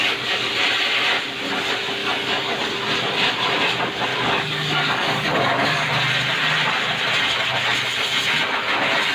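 A small motor running faintly with a steady hum and a hiss, and a lower hum joining in around the middle.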